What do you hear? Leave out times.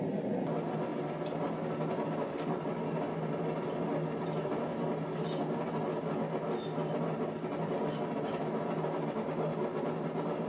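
Gas forge burner running with a steady roar.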